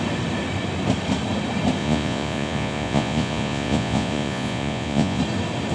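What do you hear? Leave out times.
A train of LHB passenger coaches running past, its wheels clattering over the rail joints in a steady stream of clicks over a continuous rolling rumble.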